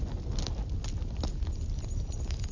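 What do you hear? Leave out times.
Campfire of burning wood embers crackling: irregular sharp pops and snaps, some louder than others, over a low steady rumble.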